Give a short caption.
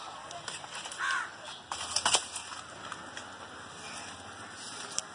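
A few sharp snaps and knocks as woody cassava stems are cut.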